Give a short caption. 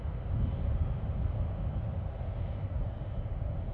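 Airliner jet engines running at taxi idle as an ANA jet passes, a steady whine over an uneven low rumble.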